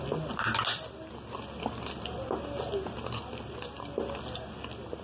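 A person chewing food close to the microphone: faint, scattered wet clicks and smacks of the mouth, the loudest about half a second in.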